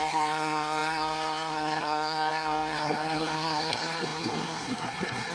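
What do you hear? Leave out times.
Custom RC speedboat fitted with a 42 mm propeller, running fast across the water: its motor gives a continuous high whine with many overtones, the pitch shifting several times.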